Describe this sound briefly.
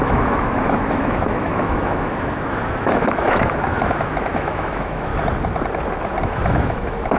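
A bicycle rolling over brick pavers: steady tyre and road noise with a light, constant rattle from a battery-powered tool carried on the handlebars.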